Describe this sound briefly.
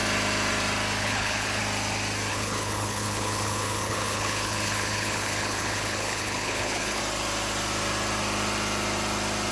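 Truck's diesel engine running fast by itself and refusing to shut off, a steady high-revving drone.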